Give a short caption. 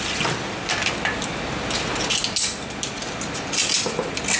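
Steel kitchen shears clicking and scraping against the rough shell of a raw oyster as it is cleaned over a stainless steel sink. There are irregular sharp clicks of metal on shell and chips ticking into the sink, over a steady background hiss.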